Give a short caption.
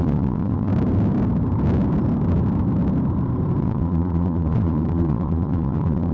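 A group of motorcycles running at low speed close by, a loud, steady mix of engine noise with no breaks.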